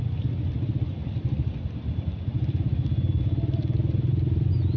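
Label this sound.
engine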